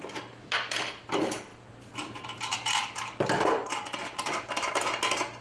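Steel electrical junction boxes and a threaded box spacer being handled and taken apart on a wooden workbench: scattered metal clinks and knocks, with one louder knock a little past the middle.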